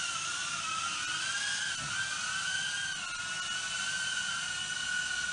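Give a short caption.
FuryBee F36 mini quadcopter's four small motors and propellers whining high as it hovers and flies, the pitch wavering up and down as it is steered.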